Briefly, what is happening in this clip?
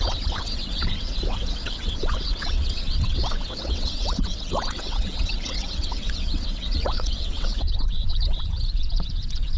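A steady high-pitched chorus of frogs, over low rumbling and the splashing and sloshing of water and mud, with scattered knocks.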